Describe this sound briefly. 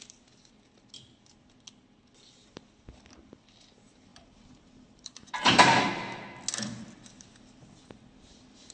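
Plastic strapping being handled and threaded by hand into an automatic strapping machine: scattered clicks and rustles.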